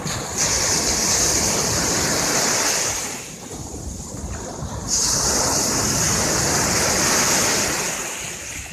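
Sea surf breaking at the shore and washing up the sand: two surges of hissing wash, each starting suddenly and lasting about three seconds, one about half a second in and one just past the middle.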